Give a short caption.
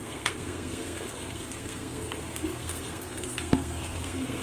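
Egg omelette cooking in a frying pan on a gas stove: a faint, steady sizzle with a few small clicks and pops here and there.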